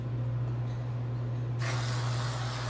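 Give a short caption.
Aerosol can spraying foam onto a paper plate.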